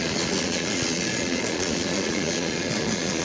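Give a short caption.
A freight train hauled by a VL11 electric locomotive rolling past at close range.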